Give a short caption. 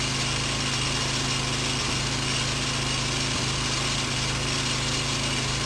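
The 5 hp single-cylinder engine of an MTD Yard Machines front-tine tiller running steadily and loudly, on its first run in ten years after a rebuild.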